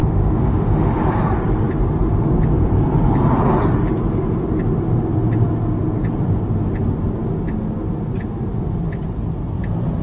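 Road and tyre noise heard inside a Tesla Model 3 Performance's cabin: a low steady rumble that fades as the car slows for a turn. A turn signal ticks faintly about every two-thirds of a second.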